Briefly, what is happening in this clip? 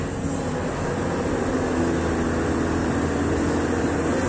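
Caterpillar 320D hydraulic excavator's diesel engine running steadily under work, its pitched tones shifting as the machine digs and swings.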